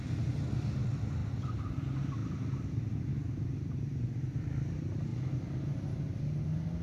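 A 2001 Subaru Legacy Outback rallycross car's engine running hard as it drives a dirt course. The engine grows louder about half a second in and its note climbs near the end as it accelerates.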